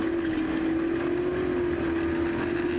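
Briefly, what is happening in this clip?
Race truck engine running hard at racing speed.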